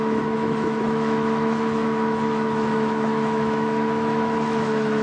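Small outboard motor pushing a dinghy, running at a steady speed with an even hum, over the rush of water and wind past the boat.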